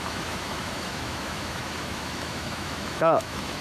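Steady, even outdoor background hiss with no distinct events, ending about three seconds in when a man starts speaking again.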